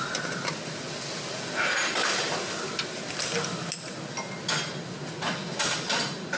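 Socket wrench clicking and clinking on metal while the two mounting bolts of a new oil pump on a Chrysler 318 V8 are tightened down. It comes as scattered sharp clicks with a few short rattles, the busiest stretch about one and a half seconds in.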